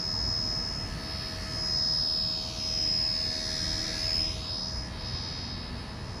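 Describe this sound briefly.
Electric micro RC helicopter (XK EC145) running in flight, its motor and rotors making a steady high whine. The sound swirls and shifts as the helicopter moves about in the air.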